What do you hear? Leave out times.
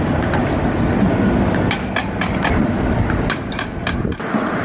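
Cricket batting practice in a net against a bowling machine: irregular sharp knocks and clicks over a steady rumble.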